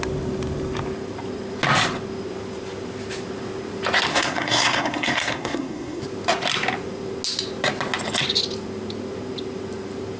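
A single sharp knock, then hard ferrite transformer cores and plastic coil bobbins clinking and clattering in short flurries as a hand rummages through them in a plastic box.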